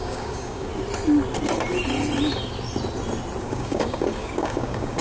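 Radio-controlled scale rock crawler on JConcepts Megalithic tires, crawling over rock: a faint low hum from its motor and drivetrain, getting stronger near the end, with scattered clicks and knocks of tires and chassis on stone, loudest about two-thirds of the way in.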